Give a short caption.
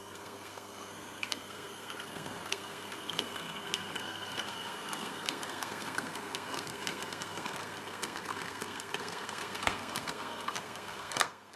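TT-scale model trains running on the layout: small wheels clicking over rail joints with a light mechanical whirr.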